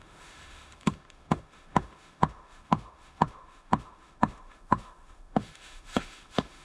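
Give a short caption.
Hammer blows on the upright wooden posts at a log shelter's entrance.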